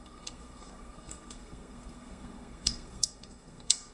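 A few faint, sharp clicks of a loom hook and rubber bands against the plastic pegs of a Rainbow Loom as bands are moved onto the pegs. The clearest clicks come a little before three seconds in and near the end, over a faint steady tone.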